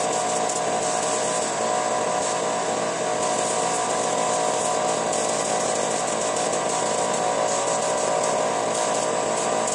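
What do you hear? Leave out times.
Steady hum of an air compressor and the hiss of a gravity-feed spray gun spraying finish onto a wooden stool. The hiss grows and fades at times.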